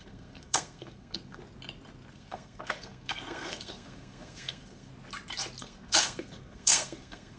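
Wet mouth sounds of a person sucking in and chewing octopus tentacles: scattered smacks and clicks, with a sharp slurp about half a second in and two loudest slurps close together near the end.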